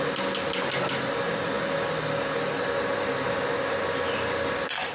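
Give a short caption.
Multipro MMA 160 inverter welder set to about 100 amps running with a steady hum and fan noise, with a few short clicks.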